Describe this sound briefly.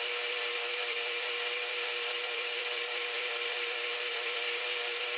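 Metal lathe running while taking a light skim cut on a cast iron backplate.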